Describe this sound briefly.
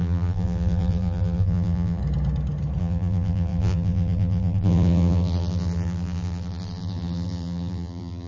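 Harley-Davidson Electra Glide Police's high-output 103 Twin Cam V-twin with 585 cams running steadily.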